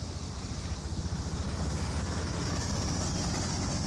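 A car engine running close by with a steady low drone that grows gradually louder.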